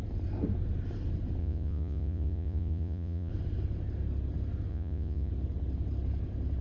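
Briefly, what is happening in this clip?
Steady low rumble of a car driving along: engine and road noise.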